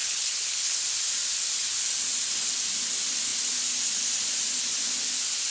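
Compressed air hissing steadily from a paint spray gun, blowing dust off an alloy wheel while it is wiped with a tack cloth, to prepare the wheel for base coat.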